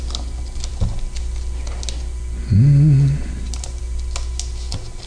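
Light scattered clicks and handling noise as small plastic Grove cable connectors are plugged into a GrovePi+ board and the wires are arranged, over a steady low hum. A short murmured voice sound comes about halfway through.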